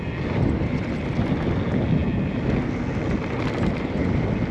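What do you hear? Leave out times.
Mountain bike riding down a dirt trail: steady rush of wind over the camera microphone with tyre noise on the dirt and small rattling clicks from the bike.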